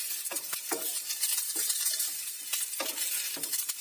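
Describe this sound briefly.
Cut okra sizzling in oil in a non-stick frying pan while a spatula stirs it, scraping and tapping the pan at irregular moments over a steady high hiss.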